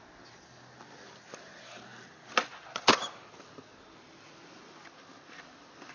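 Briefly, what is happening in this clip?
Skateboard wheels rolling on pavement, broken by six sharp wooden clacks of the board.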